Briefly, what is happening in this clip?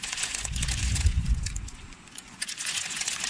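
Hail falling hard: a dense crackle of countless small ice pellets striking a wet, flat surface.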